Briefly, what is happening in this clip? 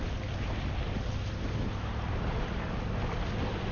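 Off-road Jeep driving through mud and standing water: the engine runs steadily under a wash of splashing, with wind buffeting the microphone.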